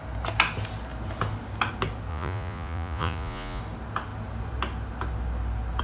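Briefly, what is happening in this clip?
Wooden spatula knocking and scraping against a nonstick frying pan as chicken pieces are stirred: scattered light clicks and taps over a steady low hum.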